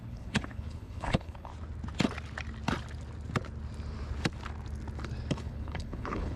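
Footsteps on lake ice, about one step every three-quarters of a second, over a steady low rumble.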